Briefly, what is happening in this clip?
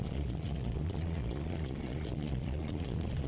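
Mascletà firecrackers going off at ground level in a dense, continuous barrage of overlapping bangs with no gaps between them. The sound is very loud and close up.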